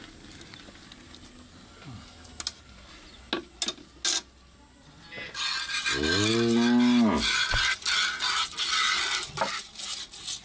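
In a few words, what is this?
cow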